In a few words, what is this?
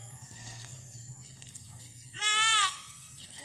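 goat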